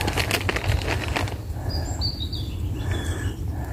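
Outdoor ambience on a grassy meadow: a low wind rumble on the microphone with rustling footsteps through wet grass for the first second and a half, then faint bird chirps.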